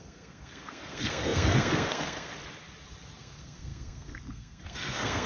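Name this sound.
ocean waves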